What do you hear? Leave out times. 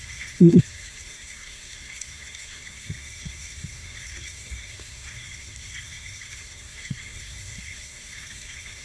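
Underwater ambience heard through a camera's housing: a steady fine crackling hiss over a low rumble.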